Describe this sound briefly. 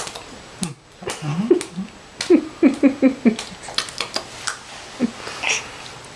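A baby's hands patting and rubbing a bald head: a string of light skin taps and slaps.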